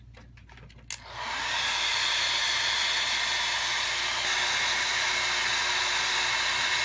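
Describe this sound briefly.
Small scattered clicks and taps of a pry tool working around the edge of a phone's screen and frame.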